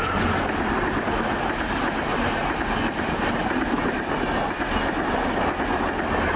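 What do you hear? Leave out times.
Maitree Express passenger train rolling past close by: the noise of the wheels and coaches builds as it arrives and stays loud.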